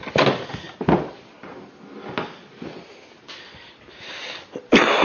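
Cardboard carrying case being handled: a few scrapes and bumps of cardboard, then a louder rubbing creak near the end.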